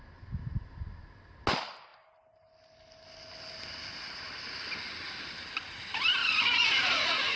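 A single .22 pistol shot about two seconds in, then the punctured lithium-ion battery of an iPhone begins to hiss, growing louder and sputtering about six seconds in as it vents smoke.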